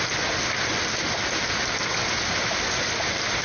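Heavy rain falling steadily: an even hiss with scattered faint ticks of drops striking surfaces.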